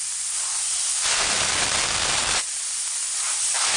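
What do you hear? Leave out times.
Laser cutting head's assist gas jetting through the nozzle as it cuts sheet steel: a loud, steady hiss.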